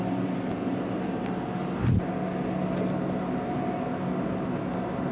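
Steady machinery hum with a constant low drone, and one short, loud low thump about two seconds in.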